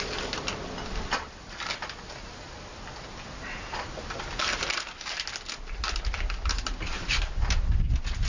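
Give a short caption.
Plastic zip-lock bag crinkling in irregular bursts as pieces of raw salmon are pulled out of it and laid on a smoker's wire rack.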